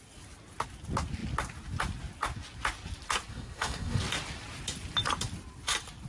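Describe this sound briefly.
Hammer striking stone in sharp knocks as a walling stone is dressed to shape.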